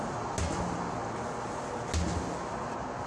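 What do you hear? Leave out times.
Sledgehammer strikes on a large tractor tire.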